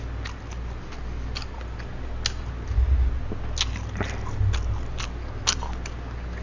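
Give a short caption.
Close-miked chewing of spicy tteokbokki and fried snacks, with frequent irregular sharp clicks and smacks.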